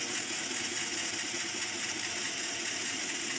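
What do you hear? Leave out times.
Parkside PBSA 12 D4 12-volt cordless drill in first gear boring a 45 mm Forstner bit into wood, its motor running steadily under heavy load with the bit cutting. The bore is far beyond the drill's rated 25 mm, and the drill is straining a little.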